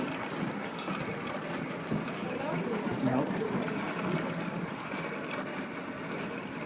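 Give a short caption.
Steady, indistinct chatter of a group of people talking in a room, with no single voice standing out.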